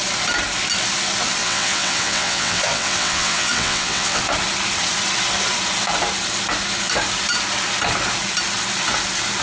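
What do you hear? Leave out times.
Shrimp in coconut sauce sizzling steadily in a nonstick skillet on the stove.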